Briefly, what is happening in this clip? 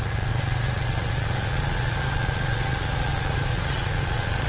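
Portable bandsaw sawmill's gas engine running steadily.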